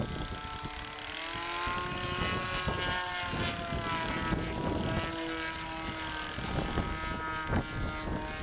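Model-aircraft glow engine, a Super Tigre 25cc, running in flight overhead, its pitch rising and falling as the plane passes and manoeuvres. Strong wind buffets the microphone underneath it.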